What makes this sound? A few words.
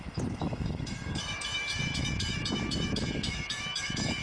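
crossing bell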